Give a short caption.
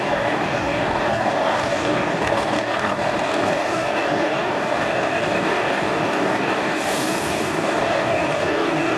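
Tatra 813 8x8 trial truck's diesel engine working under load as the truck crawls through sand, with several short bursts of air hiss.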